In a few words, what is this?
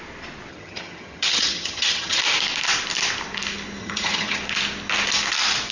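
plastic packet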